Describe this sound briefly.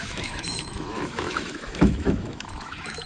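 A hooked bass splashing at the water's surface beside a plastic kayak, with rustling and knocks of handling on the hull.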